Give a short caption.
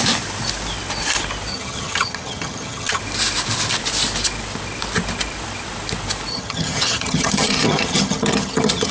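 A sheet of origami paper being folded by hand on a tabletop: irregular rustling and crinkling as the paper is turned, with scraping as creases are pressed flat with the fingers.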